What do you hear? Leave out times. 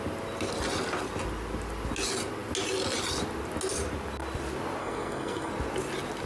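A ladle stirring rice, peas and water in an aluminium pressure cooker, scraping and swishing against the pot.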